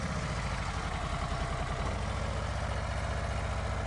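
2024 Harley-Davidson Road Glide's Milwaukee-Eight 117 V-twin idling just after being started. The idle settles for about the first two seconds, then runs steady.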